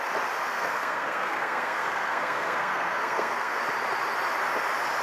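Mark 3 passenger coaches of a High Speed Train rolling past on the rails: a steady rushing noise of wheels on track, with faint occasional clicks.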